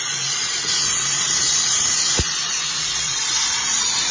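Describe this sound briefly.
CNC plasma torch cutting 26 mm steel plate: a loud, steady, high hiss.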